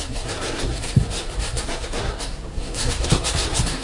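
Paintbrush scrubbing thin acrylic paint onto a canvas in quick repeated back-and-forth strokes, a dry rubbing sound.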